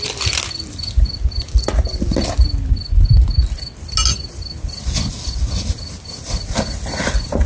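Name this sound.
food handling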